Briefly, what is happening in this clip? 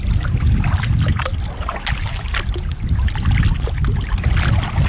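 Canoe paddling: the paddle dipping and pulling through the water in repeated strokes, with water trickling and gurgling off the blade and along the hull.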